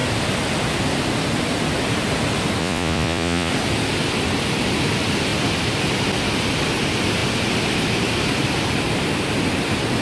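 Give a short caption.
Fast mountain stream rushing as whitewater through a narrow rock gorge: a loud, steady rush of water.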